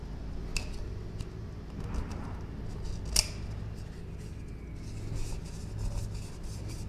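Gloved hands working a plastic oil filter housing cap and its O-ring. There are light rustles and small ticks, a sharp click about half a second in and a louder click about three seconds in, over a steady low hum.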